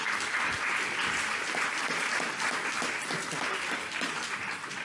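Audience applauding, with a few louder single claps standing out from the steady clapping; it dies away near the end.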